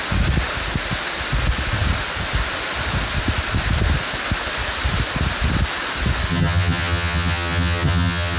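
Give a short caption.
Small waterfall falling down a rock face and splashing into a shallow pool in a steady hiss.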